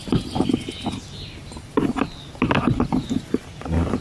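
Hard plastic clicks and knocks as the parts of an action-camera mount are handled and pulled apart: a sharp click about a third of a second in, then a quick cluster of clicks and taps in the last two seconds.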